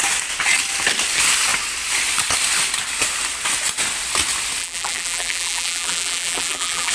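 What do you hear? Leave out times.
Dry sugarcane leaves rustling and crackling during hand harvesting, with irregular sharp snaps and chops as the cane knife strikes and cuts the stalks.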